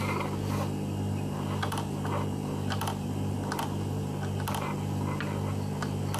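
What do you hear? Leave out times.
Domestic sewing machine stitching cotton fabric.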